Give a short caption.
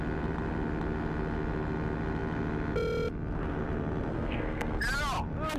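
Telephone ringback tone of an outgoing call.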